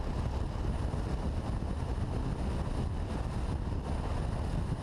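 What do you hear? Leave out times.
Motorcycle riding in traffic: steady wind rush on a helmet-mounted camera, with the bike's engine running underneath.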